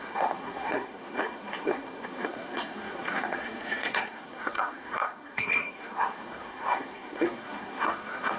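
Close-miked chewing of hard, dry pieces of terracotta diya (baked-clay lamp): a steady run of crisp crunches, about two a second.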